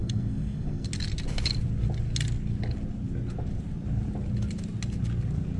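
Light clicks and rattles from a plastic fish lip-grip being handled, over a steady low engine hum.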